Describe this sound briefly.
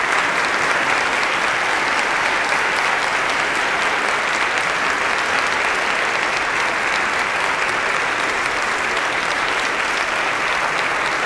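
Audience applauding, breaking out suddenly and continuing as steady, dense clapping.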